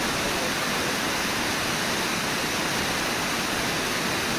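Steady rushing of Brooks Falls, river water pouring over the lip of the falls.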